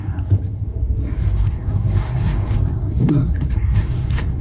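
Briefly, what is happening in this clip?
Slices of bread being torn apart by hand into a steel mixer-grinder jar, with rustling and crinkling.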